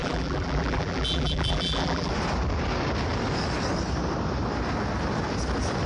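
Wind rushing over the phone's microphone and road noise from a moving motorcycle, steady throughout. About a second in, a quick run of about four short high-pitched toots.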